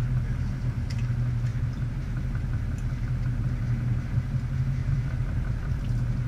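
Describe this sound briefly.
Charter fishing boat's engine running steadily at low speed, a constant low drone with no change in pitch.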